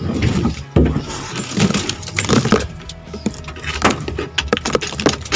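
Irregular knocks, clicks and rustling as a Toyota Kijang's roof headliner is pulled and worked loose by hand, about a dozen sharp knocks spread unevenly through the stretch.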